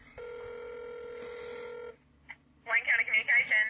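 Telephone ringback tone heard through a phone line: one steady ring of about two seconds, then a click as the call is picked up and a woman's voice answering.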